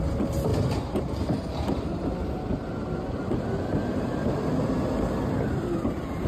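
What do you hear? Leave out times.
Automated side-loader garbage truck on a Peterbilt chassis, its diesel engine running while the hydraulic arm lifts a wheeled cart, tips it over the hopper and lowers it back down.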